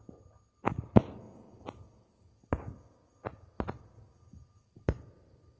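Fingertip taps on a phone's touchscreen: about eight sharp, irregular taps, the loudest a little over half a second in.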